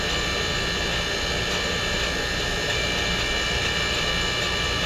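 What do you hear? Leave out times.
Hydraulic pump running steadily with a high whine and low hum while the press cylinder is worked through its hand control valve.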